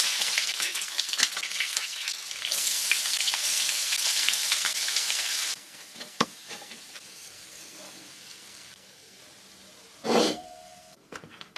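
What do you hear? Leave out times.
Kitchen cooking sounds: scattered clinks and knocks of pots and utensils, a sharp knock as a glass lid goes onto a pot.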